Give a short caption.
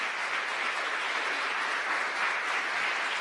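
Audience applauding.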